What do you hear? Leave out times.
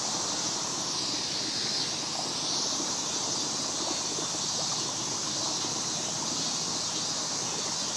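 Steady high-pitched insect chorus, an unbroken shrill hiss with no breaks, over faint outdoor background noise.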